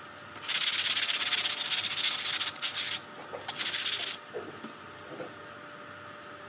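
Hand sanding of a CNC-cut MDF sign faced with HPL, sandpaper rubbed over the board in quick back-and-forth strokes: a scratchy hiss lasting about two and a half seconds, then a second shorter burst.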